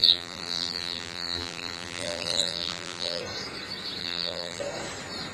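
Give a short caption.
Small birds chirping.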